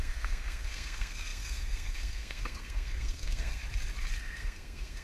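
Wind rumbling on the microphone of a mountain bike on the move along a trail, with a few light clicks and rattles from the bike.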